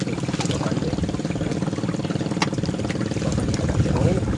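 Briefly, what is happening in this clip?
Choppy, wind-driven reservoir water lapping and sloshing against a floating fishing platform, over a steady low motor hum.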